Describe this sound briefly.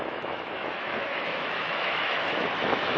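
Air France Boeing 777-200's twin GE90 turbofans on final approach, a steady rushing jet noise as the airliner passes low overhead toward the runway.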